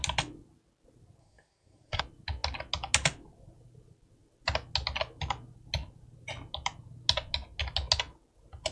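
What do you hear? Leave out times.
Typing on a computer keyboard.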